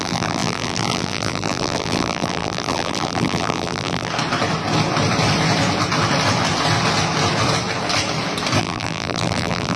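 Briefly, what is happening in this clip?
Short-circuited power cable on a utility pole arcing and burning: a loud, steady, noisy buzz with constant crackling.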